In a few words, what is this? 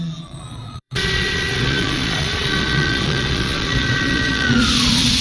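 CNC router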